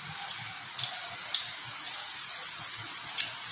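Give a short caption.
Close-miked eating sounds of grilled T-bone steak: chewing and wet mouth clicks as meat is torn off the bone by hand and bitten, scattered irregularly.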